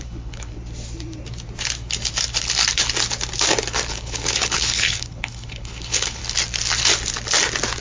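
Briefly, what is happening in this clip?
Hands tearing and crinkling the plastic wrapping of a Panini Legacy football card box and its packs.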